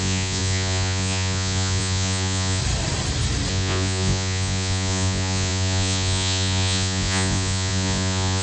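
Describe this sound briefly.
Chicken and vegetables sizzling on a steel hibachi griddle under a steady rush of noise, with the chef's metal spatula and knife scraping and tapping on the steel now and then.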